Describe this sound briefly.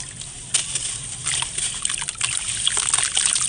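Hands crushing soft, crunchy lumps of sandy clay in a basin of water: sloshing, trickling and splashing with a fine crackle and sharp clicks as the lumps crumble, coming and going in uneven spells.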